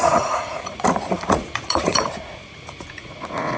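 A person slurping instant cup noodles off a fork, then a few sharp clicks and taps.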